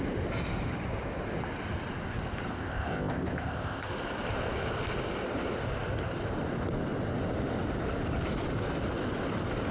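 Wind buffeting the microphone of a camera riding on a sea kayak, over the steady rush of breaking surf and whitewater around the hull.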